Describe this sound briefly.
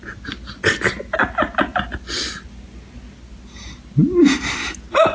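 A person laughing hard in runs of short, rapid bursts, with gasping breaths between them.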